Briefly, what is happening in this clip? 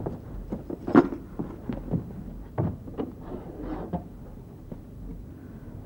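Scattered light knocks and clicks of objects being handled.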